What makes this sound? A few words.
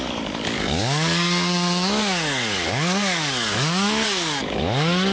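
chainsaw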